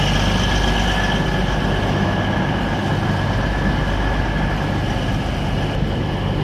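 Diesel passenger train standing at a platform with its engines idling: a steady low hum with a constant high-pitched whine over it.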